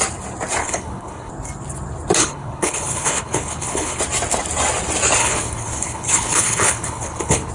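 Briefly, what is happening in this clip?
Unboxing handling sounds: cables, a power adapter and packaging rustled and moved about.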